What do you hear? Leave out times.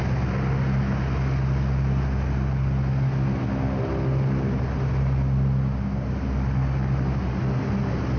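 Aircraft engines running steadily: a deep, even drone with a held pitch that does not rise or fall.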